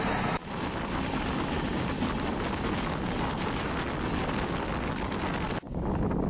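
Express train running at speed: a steady rush of wheel and rail noise with wind buffeting the microphone. The sound breaks off sharply and resumes twice, about half a second in and near the end.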